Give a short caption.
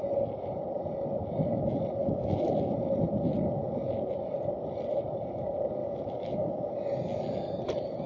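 Steady rolling and wind noise from riding a bicycle along a paved path, heard through an action camera's housing.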